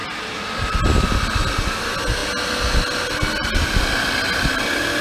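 Startrite H325 mitering band saw running with no cut, its motor and variable-speed gearbox whining as the speed control is wound up toward the top of its 60–410 fpm range. The whine climbs slowly in pitch, and the machine gets louder about half a second in.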